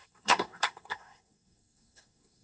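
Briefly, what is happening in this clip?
Dishwashing sounds.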